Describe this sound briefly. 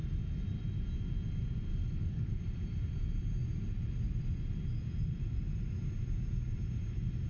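Boeing 777 cabin noise on descent: engine and airflow sound as a steady, loud low rumble, with faint steady high whine tones.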